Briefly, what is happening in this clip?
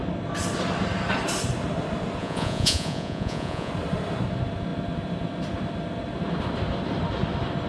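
Hitachi Seiki VS50 vertical machining center running.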